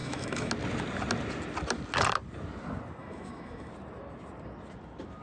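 Clicks and light rattling from prying at the plastic end cover of a 2008 Jeep Grand Cherokee WK's OEM roof rack, with one short loud scrape about two seconds in.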